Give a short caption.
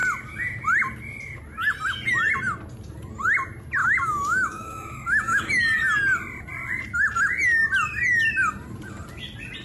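Caged laughingthrushes singing.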